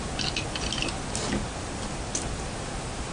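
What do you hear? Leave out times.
LEGO plastic pieces clicking as they are handled and pressed together: faint, irregular small clicks in short clusters.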